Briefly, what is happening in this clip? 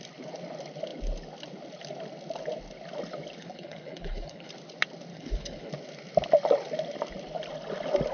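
Underwater ambience heard through a camera's waterproof housing.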